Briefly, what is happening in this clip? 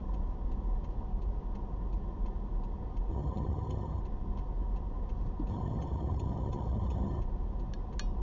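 Car driving, heard from inside the cabin.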